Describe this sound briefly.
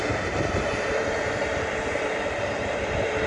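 Airbus A320 twin turbofan engines running with a steady whine as the jet taxis past.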